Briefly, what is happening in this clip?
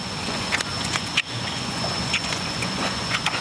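Roasted chicken being pulled apart by hand: a steady run of small crackles and snaps from the crisp skin and meat tearing. A steady high-pitched whine runs underneath.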